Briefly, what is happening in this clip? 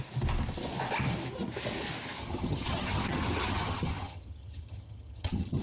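Cardboard boxes being handled and set down on the floor: knocks.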